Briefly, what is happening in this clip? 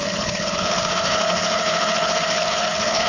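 Tarot 250 quadcopter's brushless motors whining steadily in flight, heard from on board, with small rises and dips in pitch as the throttle is worked.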